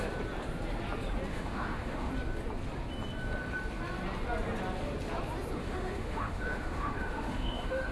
Walking in the underground mall, Direction to MRT station, Clammy cloudy, Binaural recordings, Zoom H4n+ Soundman OKM II
10 February, 20:04